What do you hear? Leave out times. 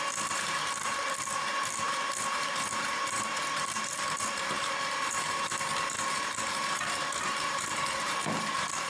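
Electric hand mixer running steadily with a motor whine.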